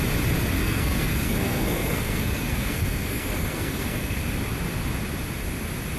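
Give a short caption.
Steady, loud rushing roar of the STIG-A rocket in flight, picked up by a camera mounted on the vehicle.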